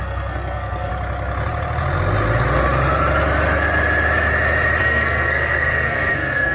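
2011 PACCAR MX13 12.9-litre six-cylinder diesel engine running on a test stand, revved up about one and a half seconds in, held, then let back down toward idle near the end. A whine rises and falls with the revs.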